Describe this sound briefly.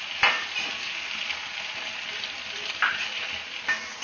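Gooseberry pieces sizzling as they sauté in hot sesame oil in a metal kadai, stirred with a steel spoon that scrapes and clinks against the pan several times.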